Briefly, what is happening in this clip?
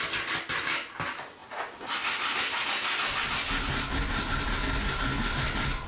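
Small brass wire brush scrubbing a pocket knife's pressed-plastic handle scale in rapid back-and-forth strokes, with short pauses.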